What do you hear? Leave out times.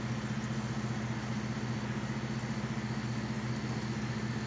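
Oil well pumpjack running, its drive motor giving a steady, unbroken low hum.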